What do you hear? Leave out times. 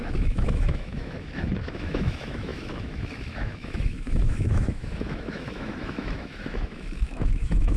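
Wind buffeting the microphone of a mountain bike's on-board camera during a fast descent, with rumble and knocks from the tyres and bike over a rocky dirt trail.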